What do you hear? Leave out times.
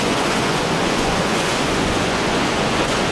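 Rough surf and breaking waves, with wind on the microphone: a steady, even wash of water noise.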